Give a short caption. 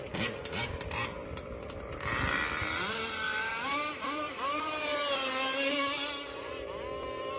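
40cc two-stroke engine of a radio-controlled speedboat running at high revs, its pitch rising and falling as the boat speeds and turns.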